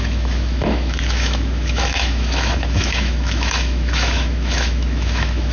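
Salad being tossed in a ceramic bowl with a silicone-tipped utensil: soft rustling and crunching of leaves and toppings, with a few short clicks of the utensil on the bowl, the sharpest about half a second in. A steady low hum lies underneath.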